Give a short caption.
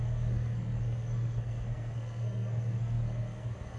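Chevrolet Trailblazer's engine and exhaust running with a steady low drone.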